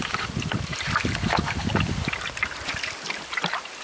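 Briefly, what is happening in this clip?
Canoe paddle strokes in calm lake water: small splashes and drips from the blade.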